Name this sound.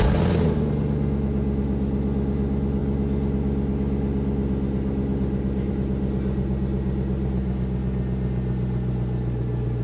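car engine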